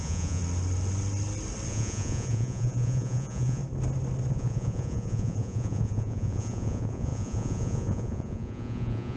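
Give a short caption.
A USRA Tuner race car's four-cylinder engine heard from inside the cockpit under racing load. The revs climb and hold along the straights and fall back when the driver lifts for the corners, several times over.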